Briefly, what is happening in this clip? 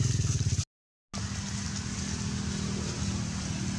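A motor vehicle engine, likely a motorcycle, running close by.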